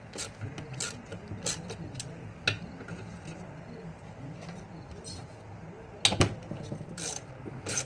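Hand ratchet wrench clicking in short, uneven runs as bolts are loosened on a small mower engine, with one louder sharp knock about six seconds in.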